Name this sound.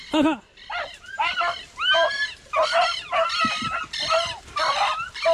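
beagles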